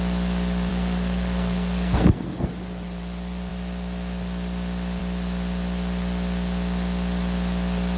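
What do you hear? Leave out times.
Playback noise from a blank stretch of half-inch videotape's sound track.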